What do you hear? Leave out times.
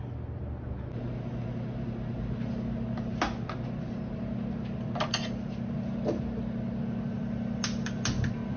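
Kitchen handling sounds over a steady low hum: a frying pan knocked onto a gas stove grate.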